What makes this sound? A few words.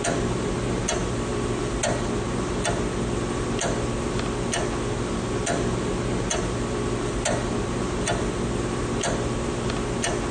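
clock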